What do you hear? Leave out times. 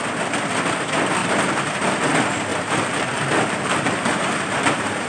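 Birds calling over a steady, dense hiss.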